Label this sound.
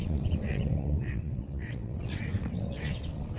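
duck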